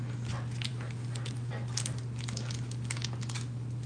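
Plastic packaging crinkling and tearing as it is worked open, in scattered small crackles over a steady low hum.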